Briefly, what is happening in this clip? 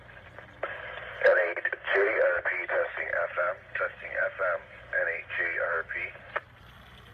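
A man's voice played back over a Yaesu FTM-3200DR 2-metre FM transceiver's speaker, thin and band-limited like radio audio.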